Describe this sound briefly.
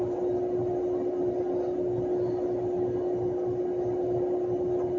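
A steady drone: one held tone over a rushing noise, with no change in pitch or level.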